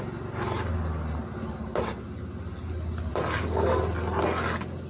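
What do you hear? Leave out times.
A metal spoon stirring thick ube porridge in a stainless steel pot, with soft scraping and three sharp clinks of the spoon against the pot, over a low steady hum.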